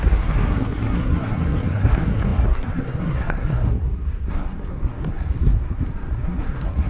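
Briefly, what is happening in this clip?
Wind buffeting the microphone of a mountain bike's on-board camera during a fast downhill run, with the tyres rolling and crunching over gravel and dirt.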